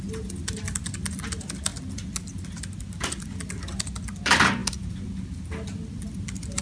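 Typing on laptop keyboards, a steady run of light key clicks over a low room hum, with one louder knock about halfway through.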